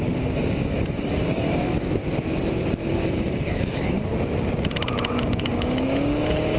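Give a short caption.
Drift car's engine revving up and down through the corners, over a steady heavy rushing noise.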